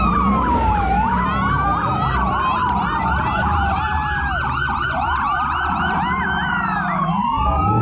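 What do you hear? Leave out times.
Several police sirens sounding at once, overlapping slow wails and fast yelps that rise and fall, over the low running of muscle car engines driving past.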